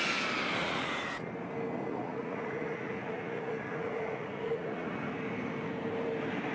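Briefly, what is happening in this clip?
E-3 Sentry AWACS jet landing.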